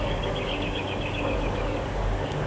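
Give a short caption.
Backyard ambience: other birds trilling and singing in the distance over a low steady rumble of traffic.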